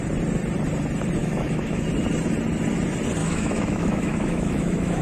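Steady running noise of a moving vehicle with wind rushing over the microphone, a low drone underneath.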